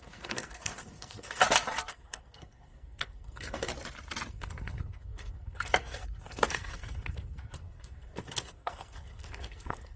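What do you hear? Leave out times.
Long-handled hoes chopping into and scraping through stony soil, with loose stones clinking and knocking together in irregular strikes.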